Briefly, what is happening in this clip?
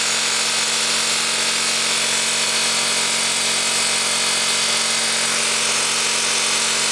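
Corded Skil jigsaw cutting sheet steel along a traced line.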